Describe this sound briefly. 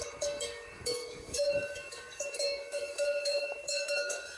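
Metal cowbells hanging from cows' collars, clanking and ringing irregularly as the cows walk and graze.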